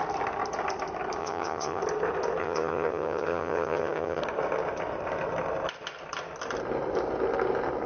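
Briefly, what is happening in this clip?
Many marbles rolling and clattering down a wooden marble run.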